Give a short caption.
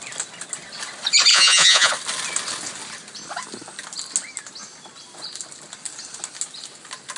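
King parrots feeding on seed: many light clicks and taps as beaks crack seed and work on the wooden rail.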